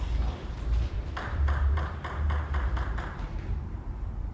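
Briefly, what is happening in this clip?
Table tennis ball clicking in quick succession.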